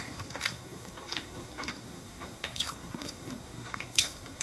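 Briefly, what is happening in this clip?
A person chewing soft food with her mouth closed: faint, irregular small wet mouth clicks.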